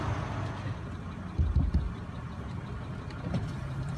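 SUV engine idling with a steady low hum, and a couple of dull low thumps about one and a half seconds in.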